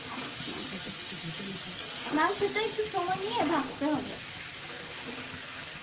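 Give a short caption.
Chicken pieces sizzling steadily as they fry in oil in a metal wok, with a metal spatula stirring and scraping against the pan in scattered clicks.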